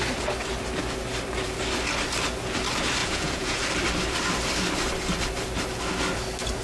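Paper towel rustling and rubbing against a record changer's metal mechanism, with scattered small clicks, as sprayed WD-40 is wiped off the parts.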